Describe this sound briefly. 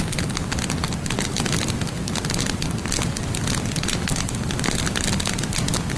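Firewood logs burning in a fireplace, crackling with a dense run of irregular pops and snaps over the low steady rush of the flames.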